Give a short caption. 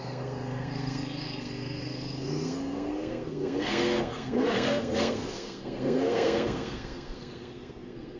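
Formula offroad buggy's engine revving hard on a steep dirt hill climb. The throttle is blipped up and down repeatedly.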